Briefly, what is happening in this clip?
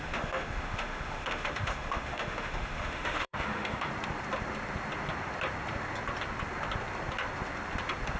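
Rain during a weak thunderstorm, with many irregular drops ticking sharply on a hard surface close by over a steady hiss.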